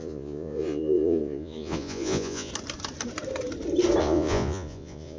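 Domestic pigeons cooing in a loft, a steady low murmur of many birds. Rustling and scraping noises come in about one and a half seconds in, loudest around three and a half seconds in.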